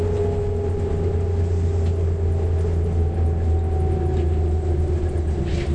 Trackless Trolley
Recording inside the trolleybus during its movement.The recording was made on a smartphone Xiaomi Mi 10t Pro.
electric, transport, trolleybus, urban